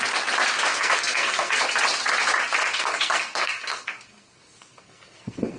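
Small audience applauding, the clapping dying away about four seconds in. A few soft knocks follow near the end.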